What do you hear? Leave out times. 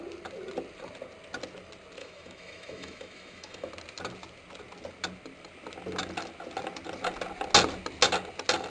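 Homing pigeons cooing in the loft.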